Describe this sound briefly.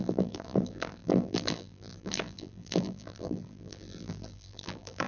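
Irregular light clicks and taps of a hand tool working the brass compression nut on a refrigerator ice-maker solenoid water valve's copper supply connection.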